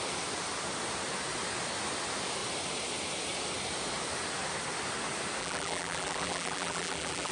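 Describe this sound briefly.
Steady rushing of water flowing over rocks in a shallow river, an even hiss that holds the same level throughout.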